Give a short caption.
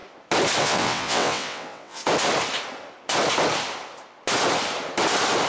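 Rifle shots on a range firing line.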